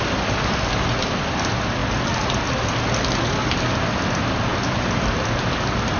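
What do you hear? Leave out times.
Steady rain from a hurricane falling on trees and foliage.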